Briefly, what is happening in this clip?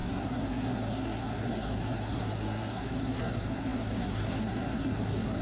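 Cat 313 tracked excavator's diesel engine running steadily while it works its hydraulics through a dig, swing and dump cycle.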